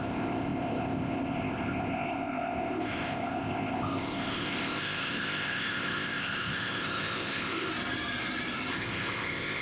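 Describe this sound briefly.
ICE 3 high-speed electric train running into a station platform and slowing.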